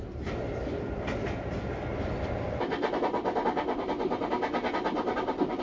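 Steam-hauled passenger train in motion, heard from a carriage: a sharp knock right at the start, then a rumbling run. From about two and a half seconds in, a fast, even rhythmic beat of the moving train.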